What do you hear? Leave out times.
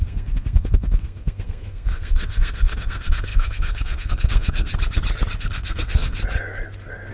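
Bare hands rubbing, swishing and fluttering close in front of a microphone: fast, dry skin-on-skin rubbing in uneven stretches with short lulls, over a steady low hum.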